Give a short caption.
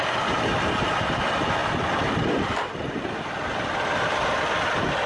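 Strong wind buffeting the microphone in gusts, over a Kenworth semi-truck's diesel engine running as the tractor backs toward a trailer to hook up.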